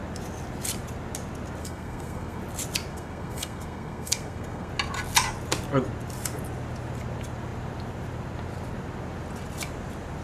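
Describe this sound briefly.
Kitchen scissors snipping an onion into pieces.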